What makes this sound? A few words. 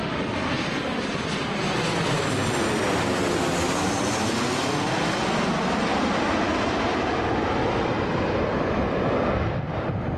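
jet airliner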